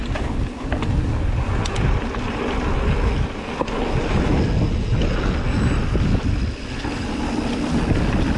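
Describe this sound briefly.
Wind rushing over a GoPro's microphone and tyres running on a dirt trail during a downhill mountain-bike descent, with frequent knocks and rattles as the bike goes over bumps.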